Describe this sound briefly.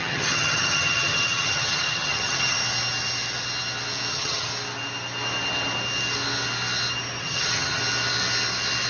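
Table saw running and ripping a sheet of 1/4-inch plywood.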